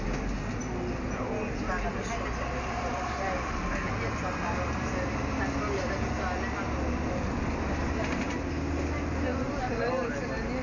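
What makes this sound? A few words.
bus engine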